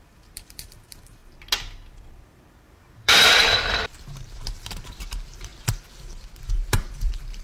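Small sharp clicks and taps of metal filigree fittings and a glass perfume bottle being handled and fitted together. About halfway through comes one loud hiss lasting under a second.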